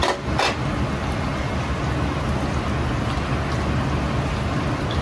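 Starch-coated chicken pieces deep-frying in a wok of oil: a steady bubbling sizzle over a low steady rumble. Four sharp clinks come in the first second, the first of them ringing.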